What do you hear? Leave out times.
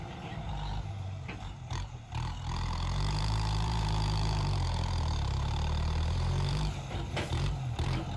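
Diesel engine of a small bulldozer working under load as it pushes dirt, its pitch rising and falling again and again as it revs up and eases off, with short clanks here and there.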